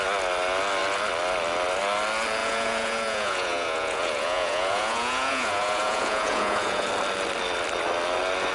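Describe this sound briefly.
Motorized bicycle's small gasoline engine running on the move, its pitch rising and falling again and again as the throttle is opened and eased.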